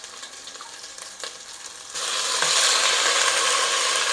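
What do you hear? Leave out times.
Raw chicken pieces sizzling loudly in hot oil with sautéed garlic and onion in a stainless steel pot.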